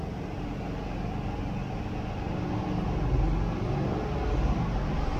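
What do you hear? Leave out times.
Motorbike engine running steadily while riding, with a low rumble of road noise and city traffic around it.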